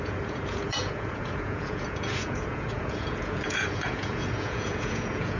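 Metal spoon clinking against a ceramic bowl while filling is scooped out: one sharp clink about a second in, then a few lighter clicks around four seconds, over a steady low hum.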